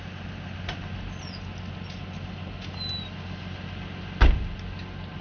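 Excavator's diesel engine running steadily at a distance, a low even hum, with one heavy thump about four and a half seconds in.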